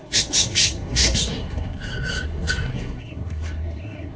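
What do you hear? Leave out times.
Budgerigars squawking.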